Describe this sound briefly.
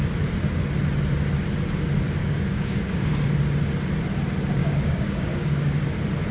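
Cabin noise of a twin-engine jet airliner taxiing with its engines at idle.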